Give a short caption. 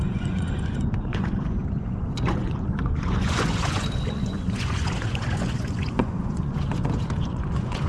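Speckled trout thrashing and splashing at the surface as it is scooped into a landing net.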